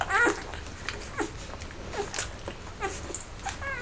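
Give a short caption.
Eleven-day-old chocolate Labrador puppies nursing, with faint scattered suckling clicks and smacks.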